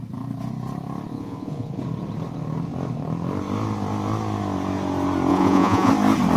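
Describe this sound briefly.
Off-road quad (ATV) engines revving as they come up the trail.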